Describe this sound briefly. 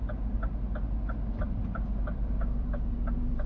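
Scania P410 truck's diesel engine running steadily, heard from inside the cab.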